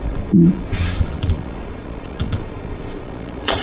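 Several faint, separate clicks of a computer mouse, spread over the last few seconds, as the presentation slide is advanced. About half a second in there is a brief short voice sound.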